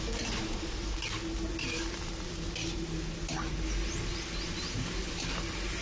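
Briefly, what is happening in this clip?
Raw squid pieces hitting hot oil in a metal wok and sizzling loudly, the sizzle slowly dying down as they fry.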